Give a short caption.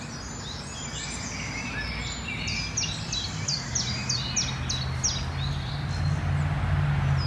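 Small songbirds chirping.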